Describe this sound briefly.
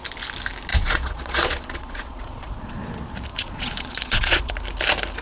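Foil trading-card pack wrappers being torn open and crinkled by hand, in two faint spells of crackling with sharp snaps.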